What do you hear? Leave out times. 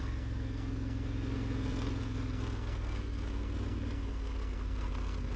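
KTM 1290 Super Adventure R's V-twin engine running at low, varying revs, the pitch rising and falling gently, while the bike rides over dirt and loose rocks. Tyres and stones clatter and scrape throughout.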